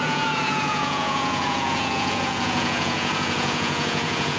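A fire truck siren wails briefly, rising quickly and then sliding slowly down in pitch over a couple of seconds, over the steady sound of fire truck engines idling.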